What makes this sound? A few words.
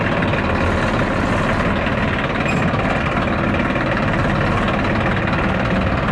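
tractor engine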